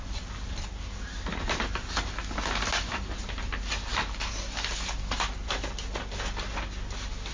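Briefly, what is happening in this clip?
Paper and card rustling and crinkling as printed leaflets and a booklet are handled and leafed through, with a few sharper taps and clicks.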